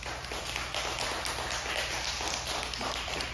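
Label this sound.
audience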